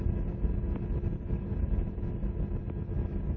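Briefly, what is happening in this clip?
Twin-turbine UH-60 Black Hawk helicopter running in flight, a steady low drone of engines and rotor from inside the cabin with a faint constant whine on top.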